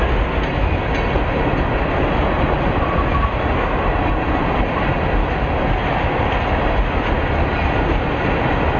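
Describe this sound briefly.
Freight train of ethanol tank cars rolling past close by: a steady loud rumble of steel wheels on the rails, with light clicking as the wheels cross rail joints.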